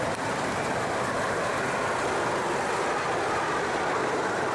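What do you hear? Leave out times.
Ride-on scale model train running on its track.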